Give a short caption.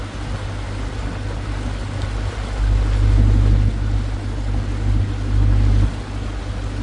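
Small passenger water taxi under way, its engine running steadily with water washing along the hull; the low rumble swells and drops irregularly.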